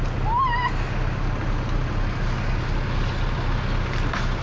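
Fast-flowing floodwater rushing steadily over the low, steady hum of an idling 4x4 engine, with a short high-pitched cry that rises and falls about half a second in.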